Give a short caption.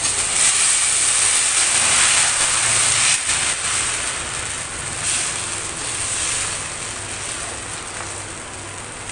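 Bread-dosa batter sizzling on a hot griddle (tawa) as it is poured and spread, a steady hiss that slowly fades as the batter sets.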